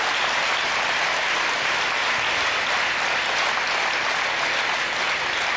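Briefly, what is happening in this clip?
Large seated audience applauding steadily in a hall.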